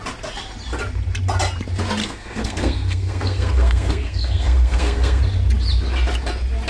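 A man eating a meal by hand: chewing and small clicks and clinks of the plate. Underneath is a steady low rumble, and a few short high chirps sound about halfway through and near the end.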